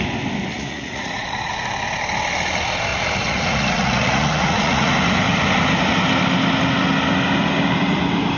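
Diesel engine of a Busscar double-decker coach running as it pulls away past the camera, a low steady drone that dips briefly and then grows louder over several seconds.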